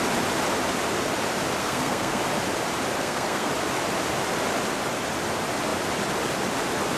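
Mountain river running over rocks in whitewater rapids: a steady, loud rush of water.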